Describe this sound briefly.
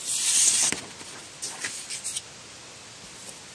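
Sheets of drawing paper being handled and turned over: three spells of paper rustling and sliding, with small ticks and taps between them.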